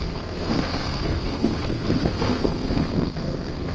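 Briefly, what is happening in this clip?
Loud wind noise buffeting the microphone, over water sloshing around a sit-on-top kayak being paddled.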